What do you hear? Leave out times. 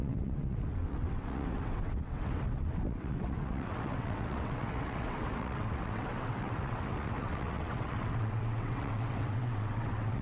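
Motor vehicle engine noise, loud and rough with heavy low rumble.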